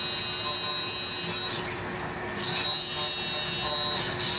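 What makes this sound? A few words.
tattoo machine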